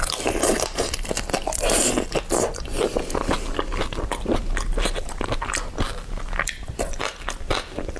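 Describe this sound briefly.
Close-miked eating of whole shell-on prawns: a dense, irregular run of crunching and crackling as the shells are bitten and broken, mixed with chewing.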